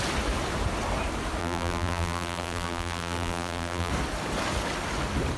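Choppy sea waves sloshing and splashing, with wind buffeting the microphone in uneven low rumbles.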